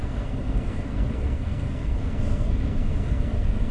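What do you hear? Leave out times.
Car heard from inside the cabin while driving slowly: a steady low rumble of engine and road noise.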